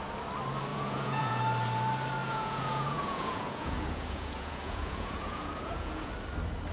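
A siren wailing slowly up and down, two long rising-and-falling sweeps, over the steady rush of breaking surf.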